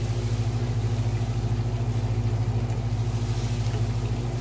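A motor running steadily with a low hum and a quick, even pulse.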